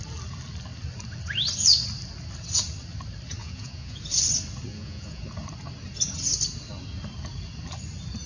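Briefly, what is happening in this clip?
Baby macaque crying.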